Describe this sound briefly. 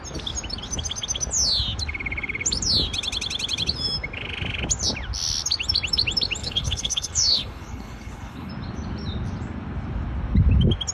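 Goldfinch hybrid singing: a long string of rapid twittering trills and buzzy notes in phrases broken by short pauses, over a low wind rumble.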